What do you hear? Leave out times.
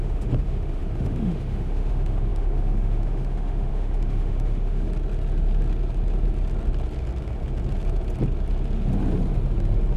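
Inside a car's cabin: rain falling on the car over the steady low rumble of the engine and tyres rolling on a wet, flooded road.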